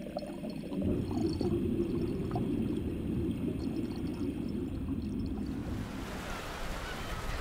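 Water pouring and burbling in eel-rearing tanks, a low, even murmur. About five and a half seconds in it changes to a brighter, steady hiss of running water.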